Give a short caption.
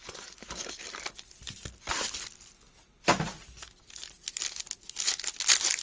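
A foil trading-card pack being crinkled and torn open by hand, in irregular crackles.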